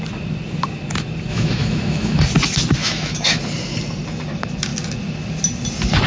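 Scattered small clicks and taps of hands handling a small wooden sleigh and the plastic LED battery pack being stuck underneath it, with a cluster of sharper knocks about two and a half seconds in and again near the end.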